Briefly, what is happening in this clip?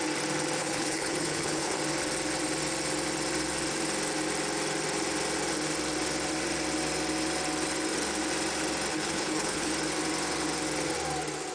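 Singer 201 electric sewing machine running steadily as it stitches.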